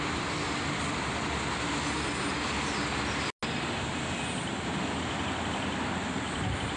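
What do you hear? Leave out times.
Steady distant highway traffic noise from cars, buses and trucks on the road below.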